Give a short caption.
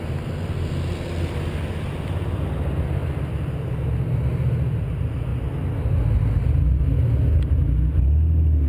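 Road traffic rumble and wind rushing over a bicycle-mounted camera's microphone while riding in congested traffic.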